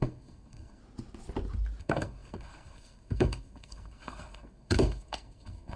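Hands handling a trading-card box and a wrapped pack: a sharp click right at the start, then three dull knocks spread over the next few seconds, with light rustling and ticks between as the pack is lifted out of the box's foam insert.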